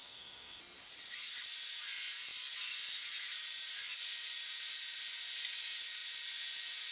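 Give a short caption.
Belt grinder with an abrasive belt grinding a steel knife blank cut from a truck leaf spring: a loud, steady, hissing grind of belt on steel.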